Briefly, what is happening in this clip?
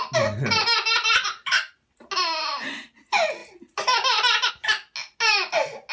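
A baby laughing hard in repeated peals with short pauses, over a thin stream of water pouring into a bathtub.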